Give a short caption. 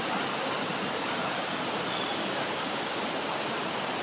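A rocky stream spilling over a small waterfall cascade and around boulders, a steady, even rush of water.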